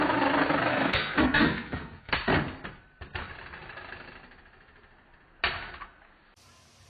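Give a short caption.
Two Beyblade Burst tops, Divine Belial and Ultimate Valkyrie, spinning in a clear plastic stadium: spells of rapid clattering as they clash and skid, with quieter stretches of spinning between.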